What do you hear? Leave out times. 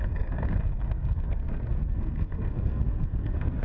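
Steady rush of wind over a hang glider in flight, buffeting the microphone of a camera mounted on the glider into a loud, even rumble.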